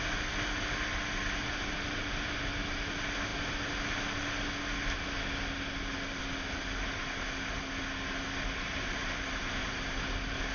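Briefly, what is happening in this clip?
Snowmobile engine running at a steady cruising speed, heard from the rider's seat over wind and track noise.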